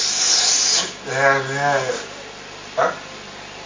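A breathy rush of air for about a second, then a man's drawn-out wordless vocal sound lasting about a second, and a short click about three seconds in.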